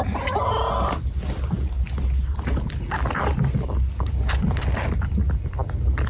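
Newborn Alpine goat kid sucking milk from a bottle nipple: a scattered run of small wet clicks and smacks. A short animal call sounds in the first second.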